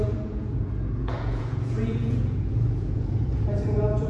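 A person's voice in a few short phrases over a steady low hum.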